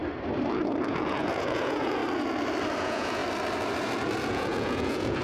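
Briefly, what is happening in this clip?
Lockheed Martin F-35A Lightning II's Pratt & Whitney F135 jet engine passing in a display flyby.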